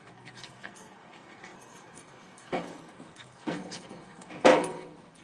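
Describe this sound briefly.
A Siberian Husky and a Shiba Inu play-wrestling.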